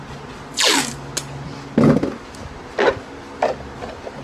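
Masking tape being pulled off the roll in four quick rips about a second apart, the first the loudest and the last the weakest.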